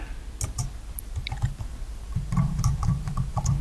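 Computer keyboard being typed on, an irregular run of light key clicks as a word is typed out.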